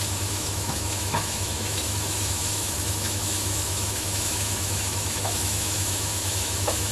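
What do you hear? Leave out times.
Food sizzling in a frying pan on a gas stove as it is stirred with a spatula, with a few light knocks of the spatula against the pan.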